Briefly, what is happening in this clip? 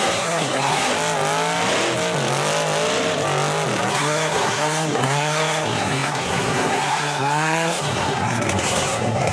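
Mega truck engines revving hard and loud under load in a tug of war, the pitch surging up and down again and again, over the hiss of spinning tyres.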